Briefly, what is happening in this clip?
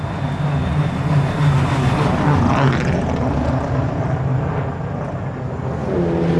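Honda Civic Type R FL5 TCR race car's 2.0-litre turbocharged four-cylinder engine pulling away and accelerating.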